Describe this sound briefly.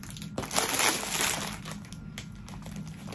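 Clear plastic wrapping around packs of small plush teddy bears crinkling as it is handled, in several bursts with short pauses between.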